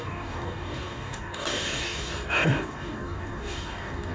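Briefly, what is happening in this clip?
Metal spoons and forks clinking and scraping on ceramic plates.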